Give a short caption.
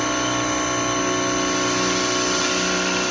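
Pressure washer running steadily with a constant motor-and-pump drone.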